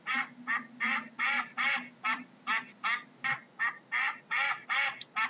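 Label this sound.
duck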